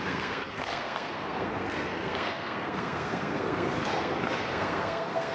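Hockey game play: a steady din of rink noise, broken by a few short, sharp knocks of sticks and puck during play.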